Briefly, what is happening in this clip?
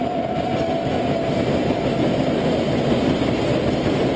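A group of people clapping and cheering, a dense steady clatter of hands.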